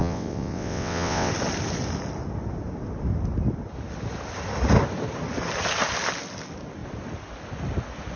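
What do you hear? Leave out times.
Sea waves breaking and washing over a rocky shoreline, with wind buffeting the microphone.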